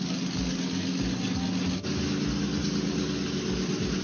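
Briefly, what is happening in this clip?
A vintage racing car's engine running at a steady fast idle, a low even note.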